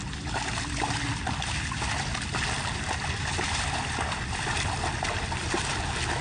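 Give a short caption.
Water buffalo wading through shallow water, its legs splashing and sloshing the water step by step, over a steady low rumble.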